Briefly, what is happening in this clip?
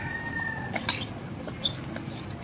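A metal spoon clicks against a ceramic bowl a few times.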